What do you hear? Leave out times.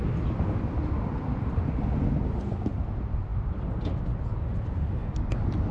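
Wind buffeting the microphone outdoors as a steady low rumble, with a few light clicks as a cardboard box and the appliance packed in it are handled.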